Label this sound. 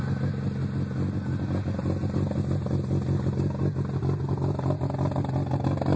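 car engine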